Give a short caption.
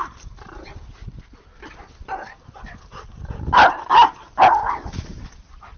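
A dog barking in play.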